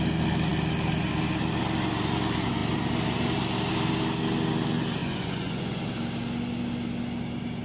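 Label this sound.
riding mower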